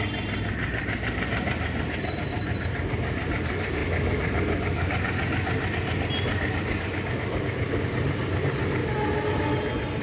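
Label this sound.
train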